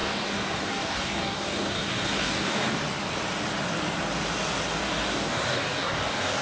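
Batter-coated chicken pieces deep-frying in a large iron kadai of hot oil: a steady sizzling.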